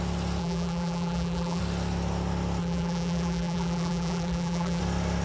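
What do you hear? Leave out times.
Pressure washer running steadily as it sprays the truck's painted body, a steady motor note under the hiss of the water jet.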